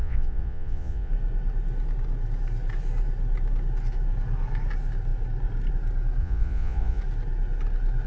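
Steady low rumble of a car heard from inside the cabin as it runs and creeps forward slowly.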